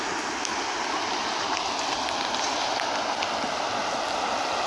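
Steady rushing of muddy floodwater in a swollen stream channel, with two short clicks.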